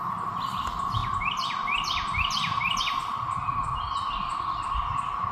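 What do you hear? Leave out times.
Steady drone of a periodical cicada chorus: 13-year cicadas of the Great Southern Brood in the treetops.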